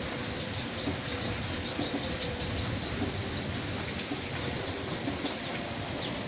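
A small bird gives a quick run of about six high, thin chirps about one and a half seconds in, over a steady background hiss.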